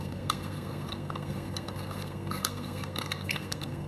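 Irregular small clicks and scrapes of hands twisting the front end off an Acetech Lighter S airsoft tracer unit, over a faint steady low hum.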